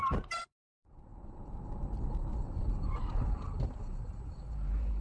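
Dashcam audio of a car driving: a steady low rumble of engine and road noise heard from inside the cabin, with a sharp knock near the end. It begins after a few sharp clicks and a short drop to silence.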